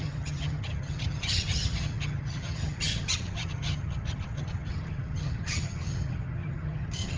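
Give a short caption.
Flock of monk parakeets giving harsh, scratchy squawks, scattered throughout.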